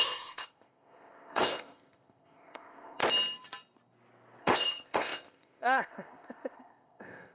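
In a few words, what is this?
pistol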